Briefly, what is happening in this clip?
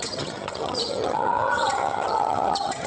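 Fencing footwork and bladework: a run of sharp clicks and taps from foil blades and feet on the piste.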